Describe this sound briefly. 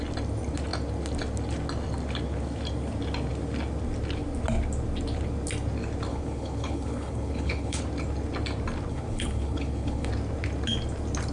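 Close-up eating sounds of someone chewing and biting into juicy grilled meat, lyulya kebab, with small wet clicks and smacks throughout. A few sharper clicks of cutlery or dishes come at scattered moments, over a steady low hum.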